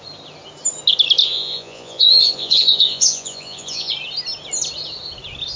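Alpine accentor calling: a soft run of quick high chips, then a louder burst of varied twittering and trilling notes about half a second in, trailing off into softer twitters.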